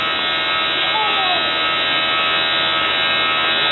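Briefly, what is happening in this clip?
Motor of a dump truck's automatic tarp system whining steadily as it swings the aluminium arm over the body to spread the mesh tarp and back.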